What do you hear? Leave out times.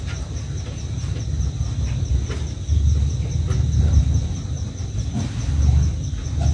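Domestic hens clucking now and then over a steady, high, pulsing insect trill.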